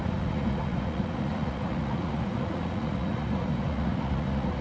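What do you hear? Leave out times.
Front-loading laundromat washing machine running, its drum turning a load of laundry: a steady hum and rushing noise with a faint high tone that holds throughout.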